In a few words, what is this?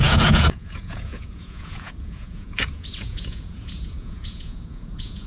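saw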